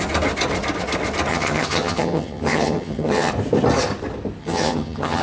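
Hand socket ratchet clicking as a bolt is worked loose to remove an aircraft control-cable pulley: a quick run of clicks at first, then separate short strokes about every half second from about one and a half seconds in.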